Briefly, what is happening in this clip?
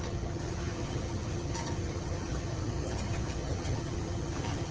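A spatula stirring a pot on the stove, with a few faint clinks and scrapes against the pot, over a steady low hum.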